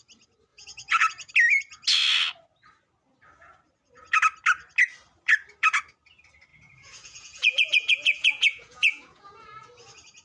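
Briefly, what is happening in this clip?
Male cucak ijo (green leafbird) singing loudly.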